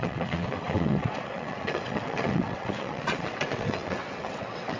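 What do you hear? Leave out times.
Old passenger coaches and a caboose rolling slowly past on the rails, the wheels giving uneven low thumps and scattered sharp clicks over the track.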